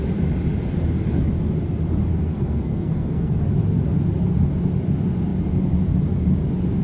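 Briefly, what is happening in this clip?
Cabin noise inside a moving city bus.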